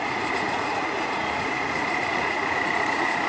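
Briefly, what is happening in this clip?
Tatra 815 6x6 trial truck's diesel engine working through deep mud. It runs steadily with a high whine.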